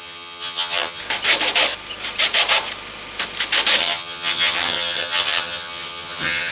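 A kitchen knife sawing into a lemon: clusters of quick rasping strokes, then a softer rubbing near the end as a hand presses down on the cut lemon.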